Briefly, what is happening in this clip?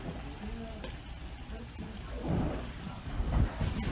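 Pool water sloshing and splashing as people wade through it, with indistinct voices in the background.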